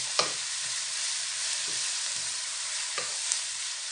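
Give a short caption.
Chopped vegetables sizzling in oil in a frying pan, a steady hiss, while a wooden spatula stirs them. The spatula knocks and scrapes against the pan a handful of times.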